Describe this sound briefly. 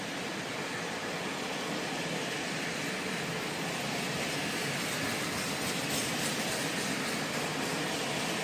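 Freight train of empty flat wagons rolling past at speed.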